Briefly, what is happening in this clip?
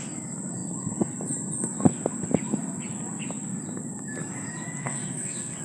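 Rural outdoor garden ambience.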